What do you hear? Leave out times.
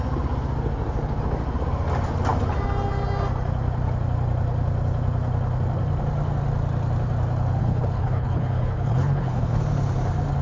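Kawasaki Z400 parallel-twin engine running while the bike is ridden.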